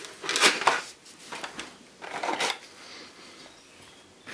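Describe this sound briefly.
Hard plastic parts of a model airliner and a clear plastic packaging tray being handled: irregular clicks and knocks with bouts of plastic crinkling, as the fuselage is lifted out and the wings are fitted.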